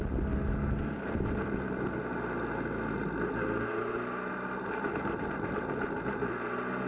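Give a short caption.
Formula Renault 2.0 single-seater's four-cylinder racing engine heard onboard, running at high revs.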